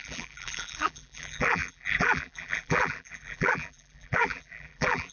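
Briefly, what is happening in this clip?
A dog close to the microphone, first scuffling through snow.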